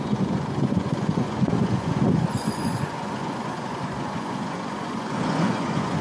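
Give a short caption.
Wind rush and road rumble on a camera carried on a moving bicycle.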